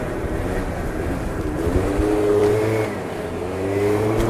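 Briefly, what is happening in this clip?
Two-stroke scooter engine revving under throttle.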